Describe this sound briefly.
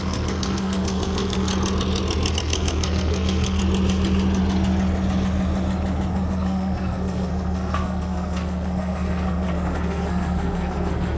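Road roller's engine idling steadily with an even, low engine note.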